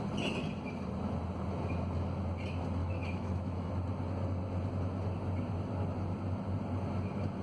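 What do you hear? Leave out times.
Scania DC9 inline five-cylinder diesel of a Scania K230UB city bus, heard from inside the cabin, running steadily under load as the bus climbs a hill, with a few faint rattles and clicks. The bus is in the rough, worn state typical of these vehicles.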